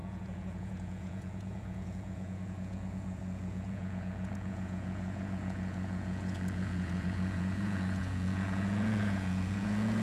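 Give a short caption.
Drive motors of a powered wheelchair running with a steady low hum.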